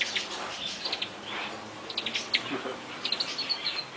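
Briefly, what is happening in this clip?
Pet tamarin monkey chirping.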